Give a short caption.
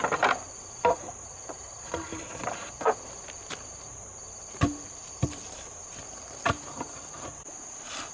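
Insects, crickets or the like, buzzing steadily at a high pitch.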